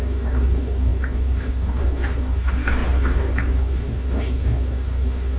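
Steady low electrical hum with faint scattered short ticks, one a little louder about three seconds in.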